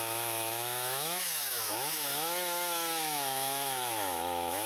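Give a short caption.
Stihl MS210 two-stroke chainsaw cutting through a fallen tree trunk. Its pitch rises and drops again and again as it revs up, pulls down in the cut and eases off. It is running under load on a newly fitted aftermarket carburetor.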